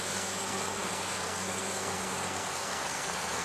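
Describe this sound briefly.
Heavy truck running at a work site.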